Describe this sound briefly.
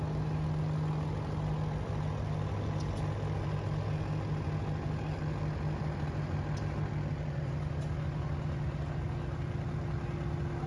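Several vintage Oliver farm tractors driving slowly past one after another, their engines running steadily at low speed.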